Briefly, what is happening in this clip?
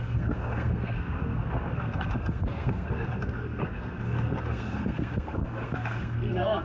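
Boat motor running steadily under wind buffeting the microphone and water washing past the hull.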